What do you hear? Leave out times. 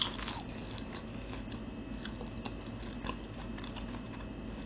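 A person biting and chewing crisp nori seaweed chips.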